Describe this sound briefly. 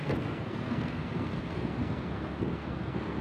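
Wind rushing over the microphone of a moving motorcycle, with the engine and road noise running steadily beneath it.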